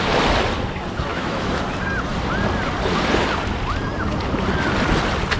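Sea surf washing onto a beach, with wind noise on the microphone; the wash swells at the start and again about two and a half seconds in. From about one and a half seconds in, five short arched chirps sound in a row, roughly one every two-thirds of a second.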